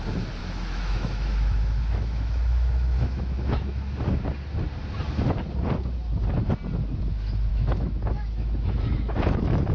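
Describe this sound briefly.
Wind buffeting the microphone and the rumble of an open-sided tour truck driving along a paved road, with a deep steady drone and fluttering noise throughout.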